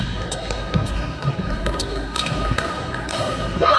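Plastic table tennis ball clicking sharply off rubber bats and the table in a fast doubles rally, about two or three hits a second.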